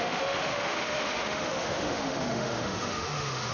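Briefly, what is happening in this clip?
Audi RS4's 4.2-litre V8 running at high revs on a chassis dynamometer, its exhaust note gliding downward in pitch and slowly getting quieter as the revs come down.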